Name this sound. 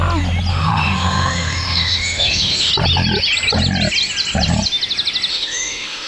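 tiger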